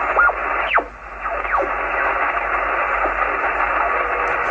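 Receiver audio from a Kenwood TS-430S HF transceiver being tuned down through the 40-metre band: steady band hiss with a few falling whistles as signals sweep past the tuning, the clearest about a second in.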